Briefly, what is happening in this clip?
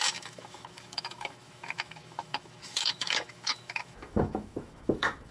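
A screwdriver levering an alternator's stator and internal assembly out of its aluminium housing. It makes irregular sharp metallic clicks and knocks, with some scraping between them.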